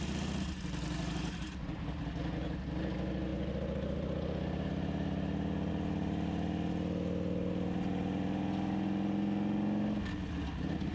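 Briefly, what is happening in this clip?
Harley-Davidson trike's V-twin engine running on the road.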